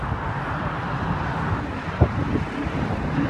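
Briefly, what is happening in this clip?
Mobile crane's diesel engine running steadily under a concrete wall panel lift, with wind on the microphone and a few faint knocks.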